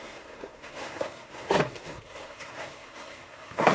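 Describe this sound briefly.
Plastic air-cushion packing rustling and crinkling as hands dig through a cardboard shipping box and lift it out.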